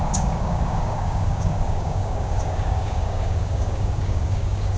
Marsh Boardwalk, St Helena Island, SC, USA - Marsh Boardwalk Trail
A recording made to the side of a boardwalk trail that passes over a marsh. Cars can be heard passing over the bridge to Fripp Island (Tarpon Blvd.) to the left, and multiple people pass by the recording location on the right. The ambience is quiet, with most sounds being quite distant.
[Tascam DR-100mkiii & Primo EM-272 omni mics]
26 December 2021, 16:57